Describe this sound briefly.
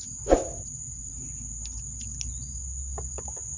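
Insects buzzing steadily at a high pitch.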